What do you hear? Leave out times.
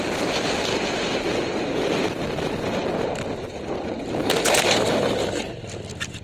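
Helmet-camera sound of a KTM adventure motorcycle ridden fast on a gravel road, with heavy wind noise over the engine.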